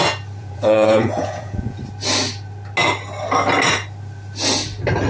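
Crockery clinking and knocking: plates being shifted against one another while one is taken out of a kitchen cupboard, in a series of separate clinks and scrapes.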